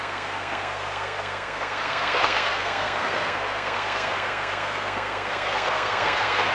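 A steady rushing noise that swells twice, about two and a half seconds in and again near the end, over a low steady hum.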